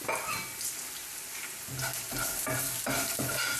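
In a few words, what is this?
frying food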